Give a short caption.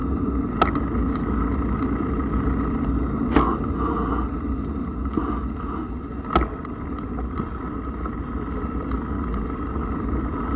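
Steady rolling rumble of a mountain bike being ridden along a path, with a few sharp clicks or knocks scattered through.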